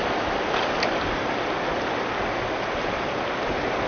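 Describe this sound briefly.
Steady rush of the Missouri River's current along the rocky bank.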